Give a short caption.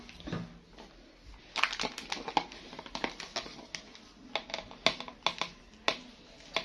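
Plastic toothbrush clicking and scraping in a plastic bowl of hair dye and dabbing the dye onto dreadlocks.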